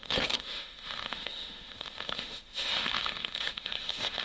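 Crunching and crackling of frost-covered new river ice underfoot, close by: a short crisp crunch about half a second in, scattered clicks, then grainy crackling over the last couple of seconds. The ice froze only overnight and is thin.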